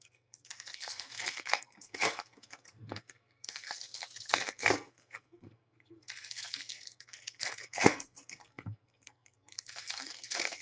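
Plastic-wrapped baseball card packs being torn open by hand: four bursts of wrapper crinkling about three seconds apart, each ending in a sharp tear.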